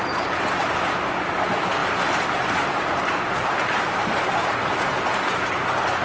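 Water splashing and sloshing in a plastic kiddie pool as several German shepherds and puppies wade and jostle in it, with a few faint knocks.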